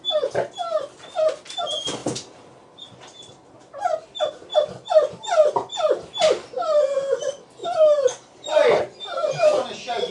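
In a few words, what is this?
dog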